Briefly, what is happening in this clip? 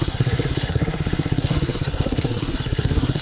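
Pit bike engine running at a steady low speed.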